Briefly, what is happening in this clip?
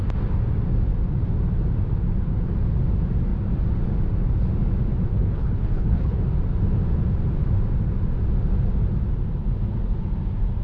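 Steady low rumble of road, tyre and wind noise inside the cabin of a Tesla Model 3, an electric car, travelling at highway speed.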